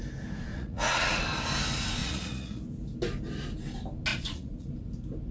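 A long breathy exhale about a second in, fading out, then two light knocks as a red plastic cup goes down into a toilet bowl.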